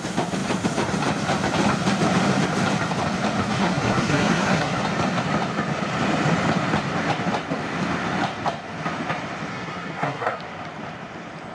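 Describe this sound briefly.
Steam locomotive hauling a train of passenger coaches past at speed.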